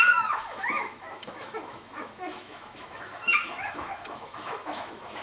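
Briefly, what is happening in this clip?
A litter of newborn puppies squealing and whimpering from hunger.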